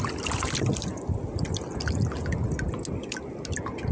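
Water lapping at the hull of a small outrigger boat, with scattered small drips and ticks as a wet trap line is pulled in by hand.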